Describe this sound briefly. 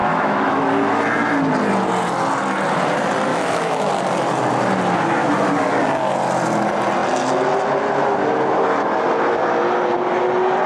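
Several super stock race cars' engines running at racing speed, many engine notes overlapping, their pitches rising and falling as the cars pass and work the throttle.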